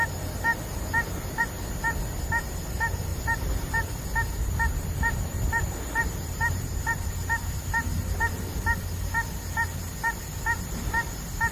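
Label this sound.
animal call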